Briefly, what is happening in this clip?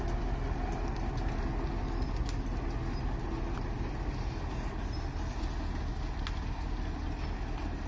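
Diesel engine of a loaded Mitsubishi Fuso dump truck running under load as the truck moves slowly.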